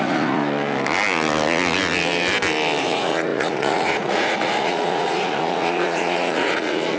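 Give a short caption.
Several 110cc motocross bikes racing on a dirt track, their engines revving up and down in pitch as the riders accelerate, shift and ease off through the corners.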